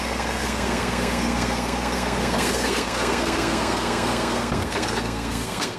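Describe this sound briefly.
Mack LE garbage truck's diesel engine running, revving up and down several times as the automated side-loader arm grabs a recycling cart, lifts it to dump and sets it down. An air brake hisses and the cart and arm clank early on.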